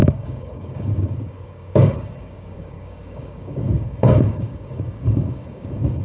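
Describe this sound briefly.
Rolling pin working pastry on a stainless steel worktop.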